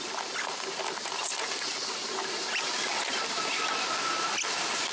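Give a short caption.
Rustling and crinkling of a collapsible ice-bath tub's fabric as it is unfolded and pulled upright, with scattered light clicks and taps from handling its parts.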